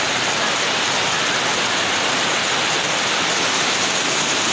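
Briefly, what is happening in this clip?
Waterfall: white water cascading over bare rock into a pool, a steady, even rushing of water.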